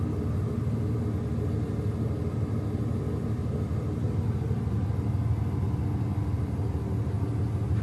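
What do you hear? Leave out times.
Ford 6.4 L Power Stroke V8 diesel idling steadily with its newly installed turbo, a faint high whine sitting above the engine's rumble.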